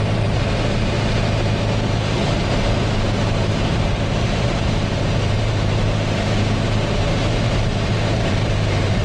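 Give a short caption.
Piper Cherokee 180G's four-cylinder Lycoming O-360 engine and propeller droning steadily, heard from inside the cockpit.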